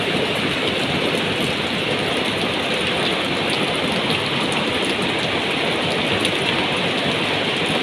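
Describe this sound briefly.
Heavy rain falling steadily, splashing on a wet roof surface and on plastic plant bags and leaves.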